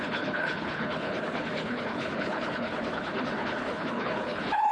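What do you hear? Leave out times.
An engine running on the road with a rapid, even chugging.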